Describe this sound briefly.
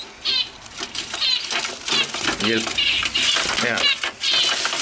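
Zebra finches giving short repeated chirping calls, over sharp rustling of the hay nest and wing flutters as the fledglings scramble out of the nest box.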